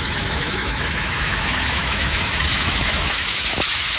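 Small waterfall splashing down a rock face into a pool: a steady rush of falling water.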